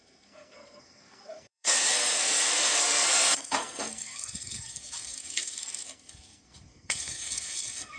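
Stick-welding arc sizzling on a mild-steel staircase tread as the electrode burns. It comes as a loud, steady hiss about one and a half seconds in that lasts under two seconds, rougher crackle after it, and a second, shorter hiss near the end.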